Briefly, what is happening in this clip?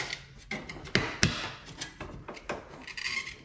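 A carbon fiber fender flare being pressed and tucked by hand against a car's fender and plastic wheel liner: scattered clicks, taps and knocks.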